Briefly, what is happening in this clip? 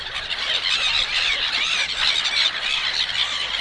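A large feeding flock of gulls calling all at once: a dense, continuous mass of overlapping squealing calls.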